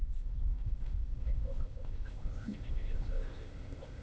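Steady low rumble of a moving bus's engine and road noise heard from inside the bus, with indistinct voices over it.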